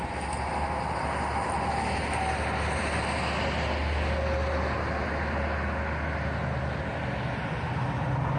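Road traffic crossing the bridge: a steady rumble of passing vehicles that swells about halfway through, with another vehicle's engine growing louder near the end.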